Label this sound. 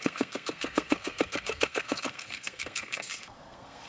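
ratchet wrench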